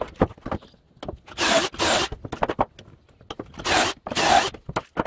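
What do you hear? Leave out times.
Jobsite table saw running while ripping pine 2x4s, loud and steady.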